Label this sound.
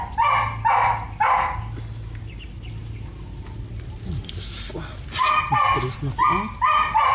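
dog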